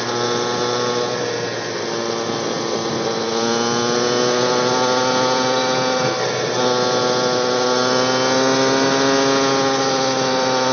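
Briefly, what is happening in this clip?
Motorcycle engine running while riding. Its pitch climbs, holds and drops several times as the throttle opens and closes.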